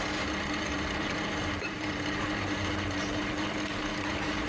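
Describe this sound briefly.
A small motor humming steadily.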